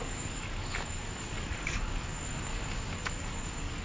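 Steady high-pitched insect chirring, with a few faint short clicks.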